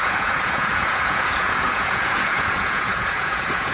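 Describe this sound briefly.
Steady road and wind noise inside a moving car.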